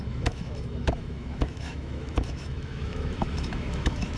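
Cleaver chopping grilled pork on a chopping board, about seven sharp knocks spaced roughly half a second apart, over a low steady rumble.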